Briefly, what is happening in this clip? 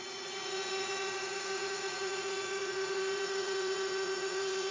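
Four corded trim routers (Kobalt, Makita, Bauer and a cheap no-name) running together at full speed with no load. They make a steady whine, one strong pitch with several higher tones above it, with only slight brief dips in level.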